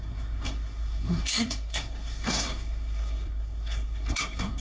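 Metal clanks and rattles of a folding tandem bicycle being lifted and clamped into a workshop repair stand, with several sharp knocks spread through it. A steady low hum runs underneath.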